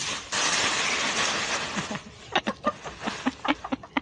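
Dry fallen leaves rustling: a steady rustle for about a second and a half, then a run of short crunches and scrapes.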